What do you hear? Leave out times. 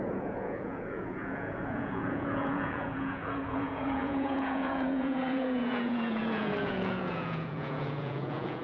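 Pilatus PC-21 single-engine turboprop (Pratt & Whitney Canada PT6A) making a fast low pass overhead.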